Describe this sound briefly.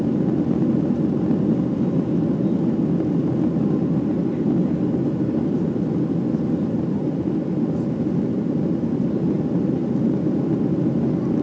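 Steady cabin noise of a jet airliner climbing after takeoff, heard from a window seat: an even, low rumble of the engines and rushing air.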